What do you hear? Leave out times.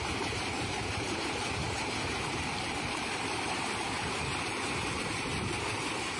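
Solar-powered paddlewheel fish-pond aerator running, its paddles churning and splashing the water with a steady motor-like drone.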